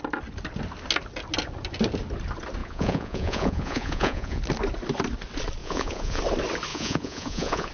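Wind buffeting the microphone and water lapping against a small wooden boat's hull, with frequent knocks and clicks of gear being handled on board, including rummaging in a plastic cool box near the end.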